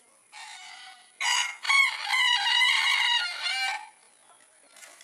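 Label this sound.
rooster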